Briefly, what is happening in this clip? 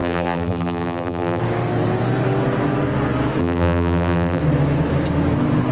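Engines of a pack of small banger-racing cars revving hard together, several engine notes rising and falling over each other.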